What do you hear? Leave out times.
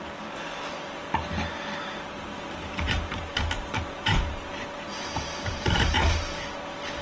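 A hand chisel paring and scraping into old, dry, weathered wood, notching out a recess. It makes irregular short scrapes and sharp cracks as fibres split and chips break away.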